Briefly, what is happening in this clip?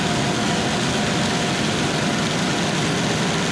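Steady, loud machine noise with a faint steady whine over it, unchanging throughout.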